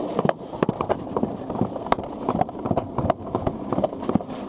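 Plastic alpine slide sled running fast down its track, a continuous rumble with frequent irregular knocks and rattles.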